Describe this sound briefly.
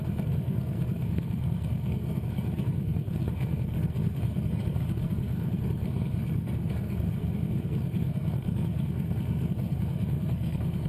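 The 357 small-block Chevy V8 of a 1947 Chevy pickup hot rod running steadily while the truck drives, mixed with the rush of wind over a camera mounted outside on the body. The sound stays loud and even, without clear revs or lifts.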